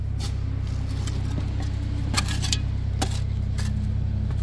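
Spade scraping and chopping into red clay and stones, about half a dozen short sharp scrapes and clicks, over the steady low drone of an engine running.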